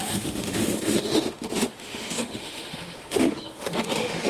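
Flexible fillet knife slicing along a sockeye salmon's spine, making irregular scraping and cutting strokes through the flesh, with a couple of louder knocks near the end as the fillet is cut free at the tail.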